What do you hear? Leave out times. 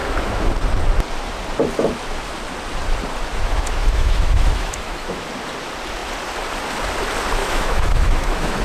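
Rushing river water through rapids, with wind gusting on the microphone.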